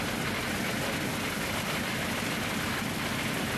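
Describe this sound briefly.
Ilyushin Il-14's Shvetsov ASh-82T radial piston engine running steadily at a constant speed on a ground run-up, propeller turning.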